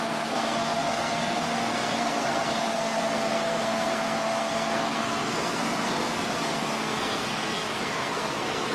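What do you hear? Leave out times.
A fire truck's engine running steadily with its pump engaged, under a steady rush of noise.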